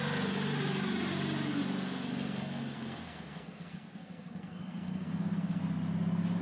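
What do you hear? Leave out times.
1982 Wheel Horse C-195 garden tractor's engine running.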